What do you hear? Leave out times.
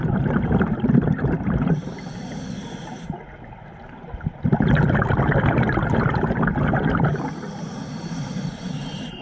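Scuba diver breathing through a regulator underwater.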